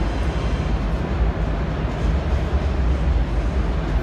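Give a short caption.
Steady low rumble with an even hiss over it, the background noise of a large exhibition hall, with no distinct events.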